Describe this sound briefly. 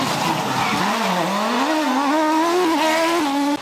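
Small rally hatchback engines revving hard at high rpm, pitch climbing and dropping with gear changes and lifts.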